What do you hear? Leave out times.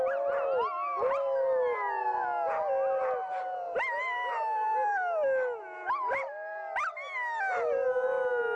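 A pack of chained sled dogs howling together in chorus: many overlapping howls rising and falling in pitch without a pause.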